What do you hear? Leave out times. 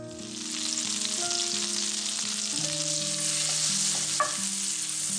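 Butter sizzling in a hot frying pan as cubes of bread are toasted in it. A wooden spatula stirs them and knocks against the pan a few times.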